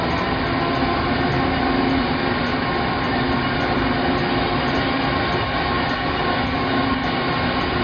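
A heavy vehicle's engine running steadily, with a low hum under an even rumble.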